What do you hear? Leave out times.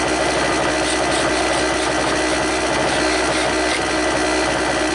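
A steady machine hum, engine-like, with several fixed tones.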